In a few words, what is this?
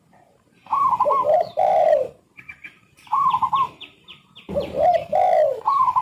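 dove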